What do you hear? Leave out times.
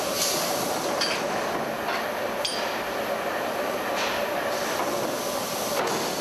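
Forge machinery handling red-hot steel bar: a loud, steady mechanical din with a constant hum and scattered metallic clanks.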